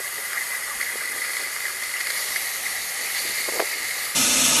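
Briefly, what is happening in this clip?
Oxy-acetylene cutting torch hissing steadily as its oxygen jet cuts through thick steel pipe.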